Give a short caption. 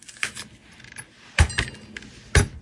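Kitchen knife cutting a green bell pepper on a plastic cutting board: irregular sharp knocks of the blade and the pepper on the board, with short scrapes in between.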